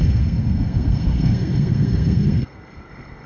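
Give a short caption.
A VR commuter train passes close, its wheels and running gear making a loud rumble.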